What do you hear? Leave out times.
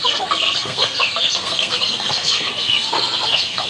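A flock of young native chickens peeping and clucking nonstop, many high calls overlapping.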